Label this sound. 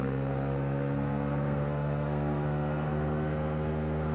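motorcycle engine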